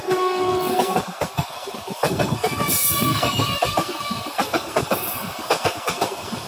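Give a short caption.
A local passenger train's coaches rolling past close by, the wheels clattering over the rail joints in a rapid clickety-clack as the train gains speed.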